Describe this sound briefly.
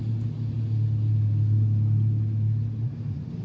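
Jet ski and motorboat engines running on the water.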